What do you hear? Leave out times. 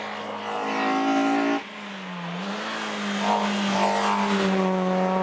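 Racing Mazda MX-5 coupé engine at full throttle, its pitch climbing steadily through each gear and dropping sharply at every upshift. This repeats over several passes, with a few quieter stretches in between.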